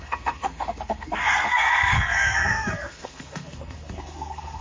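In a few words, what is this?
rooster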